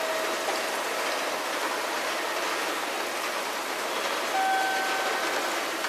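Railway station ambience between announcements: a steady rushing noise, with a few short steady tones near the start and again about four and a half seconds in.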